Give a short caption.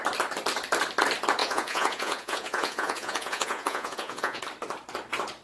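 A small group of people applauding with hand claps.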